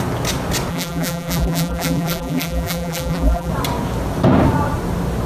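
Trigger spray bottle misting water onto hair: about a dozen quick squirts at roughly four a second. Then a single loud knock about four seconds in.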